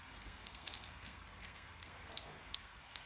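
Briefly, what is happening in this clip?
Tegu crunching the shell of a giant African land snail in its jaws: scattered sharp cracks and clicks.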